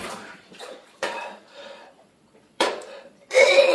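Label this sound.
vomiting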